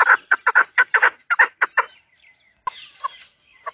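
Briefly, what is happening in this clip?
Chukar partridge calling.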